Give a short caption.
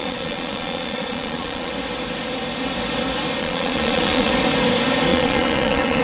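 Table saw and 4-inch single-stage dust collector running together as a steady drone.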